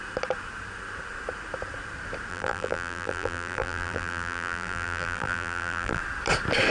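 Bicycle rolling along a concrete path: a steady hiss of tyres and movement with scattered light, irregular clicks and rattles of the bike and its handlebar camera mount, and a louder burst of rustling and clicks about six and a half seconds in.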